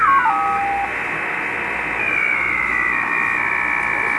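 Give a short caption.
Shortwave communications receiver in upper sideband hissing with band noise as its dial is turned across the 3.4 MHz range.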